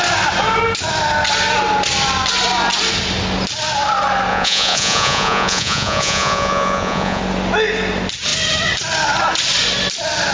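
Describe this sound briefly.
Many kendo players sparring at once: rapid cracks of bamboo shinai striking armour and each other, thuds of bare feet stamping on a wooden floor, and drawn-out kiai shouts from several fighters, all echoing in a large hall.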